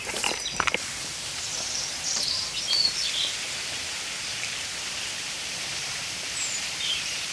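Outdoor ambience: a few footsteps on rock in the first second, then a steady outdoor hiss with a few short, faint bird chirps.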